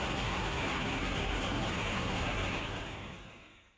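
Sub-level water cannon firing a high-pressure water jet (3,000 litres a minute at 10 bar) onto broken ore: a steady rushing hiss that fades out near the end.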